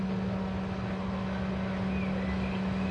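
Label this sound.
road traffic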